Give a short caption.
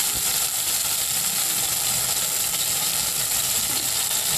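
Boiled Indian olives frying in hot oil in a stainless steel kadai, a steady sizzle.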